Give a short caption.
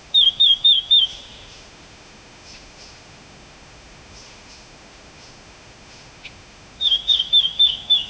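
Red-billed leiothrix calling: soft short call notes scattered throughout.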